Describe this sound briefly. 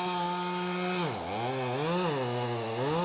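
Stihl MS 310 two-stroke chainsaw running at a steady lower speed.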